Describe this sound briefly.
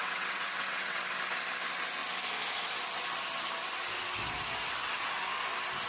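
Corded hammer drill boring into a concrete floor to anchor the base plate of a two-post car lift.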